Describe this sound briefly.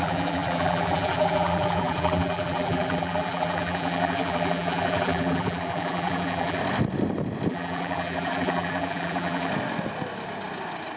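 Ford 6600 tractor's three-cylinder diesel engine running steadily at low revs.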